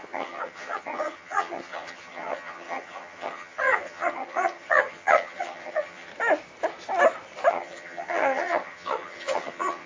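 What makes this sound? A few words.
puppy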